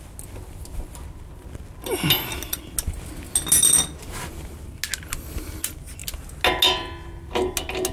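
Metal hand tools, a socket wrench and a wrench, clinking and clicking as they are fitted and worked on the nut of a worn sway bar end link. It starts quiet, then comes a scatter of sharp metallic clinks, loudest about three and a half seconds in, and a quick run of clicks a little before the end.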